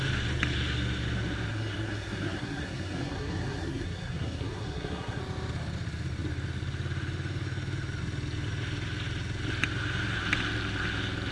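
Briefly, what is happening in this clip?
1988 Ducati Paso 750's 748 cc air-cooled V-twin running at low road speed, heard from the rider's helmet.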